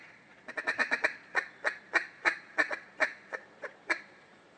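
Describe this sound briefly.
Duck quacking in the manner of a mallard hen.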